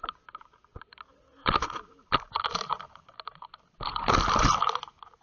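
Knocks, clicks and scraping on an underwater camera housing as a summer flounder hits the bait beside it and the camera is jostled down against the sand bottom. The loudest part is a rough scraping rush about three and a half seconds in that lasts nearly a second.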